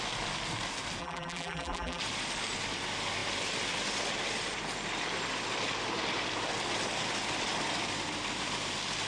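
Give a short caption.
Mini Cooper S Countryman ALL4 with its turbocharged four-cylinder driving slowly across wet, muddy grass: a steady engine hum under a rushing noise of tyres and wind on the microphone.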